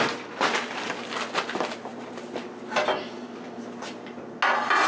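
A stainless steel baking pan being handled on a kitchen counter: scattered knocks and rustles, then a louder, longer noisy clatter near the end.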